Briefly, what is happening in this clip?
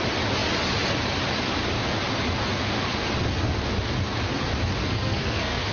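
Water pouring over Niagara's Horseshoe Falls: a steady, unbroken rush.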